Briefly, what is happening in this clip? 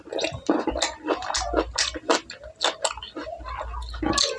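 Close-up chewing of a mouthful of green grapes.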